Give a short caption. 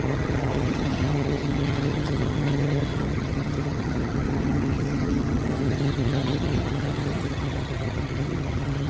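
Road traffic.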